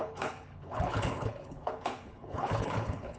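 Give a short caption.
A pressure washer's small petrol engine is cranked over by its pull starter in three pulls, each a short whirring rush, with clicks between them. The engine does not catch; it is being turned over for a spark check.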